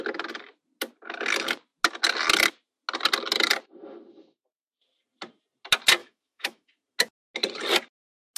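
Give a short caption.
Small magnetic balls clicking sharply as they snap together.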